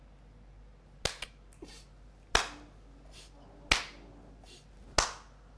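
Slow hand claps: four loud, sharp claps about a second and a quarter apart, with a few fainter claps between them.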